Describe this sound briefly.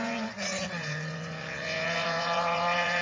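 Rally car engines revving hard through a loose dirt corner, the pitch climbing and dropping sharply again and again with gear changes and lifts off the throttle, as several cars pass in turn.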